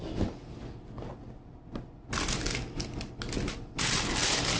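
Cardboard shoebox opened with a few taps and a sliding, scraping lid, then tissue paper inside rustling and crinkling, louder from about four seconds in.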